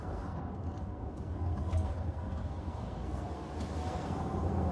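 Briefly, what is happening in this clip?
Road and engine noise inside a moving car's cabin.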